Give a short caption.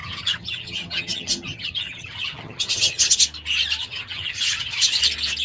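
A flock of budgerigars chattering and chirping all at once, a dense, continuous warble of many overlapping calls.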